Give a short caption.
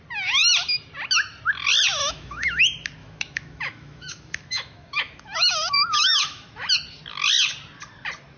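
Indian ringneck parakeet calling and chattering in a string of short, high-pitched phrases whose pitch slides up and down, with brief pauses between them.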